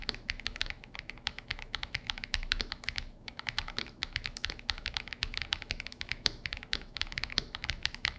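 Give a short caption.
Continuous typing on a CIY GAS67 gasket-mounted keyboard with lubed KTT Kang White linear switches, a polycarbonate plate with silicone foam dampening, and GMK cherry-profile ABS keycaps. The keystrokes come as a dense, steady run of clacks with a few brief pauses.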